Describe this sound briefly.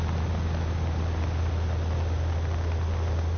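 Light single-engine high-wing airplane in flight, its engine and propeller drone under heavy wind rushing over a microphone mounted outside on the wing strut.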